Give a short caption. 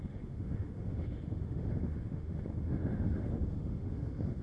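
Radio-controlled model plane flying overhead, its motor and propeller droning.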